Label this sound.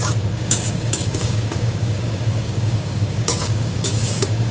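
spatula in pan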